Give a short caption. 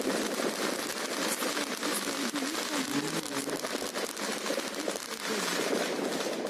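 Dense, unbroken crackling and popping of many fireworks and firecrackers going off at once across the surrounding neighbourhood.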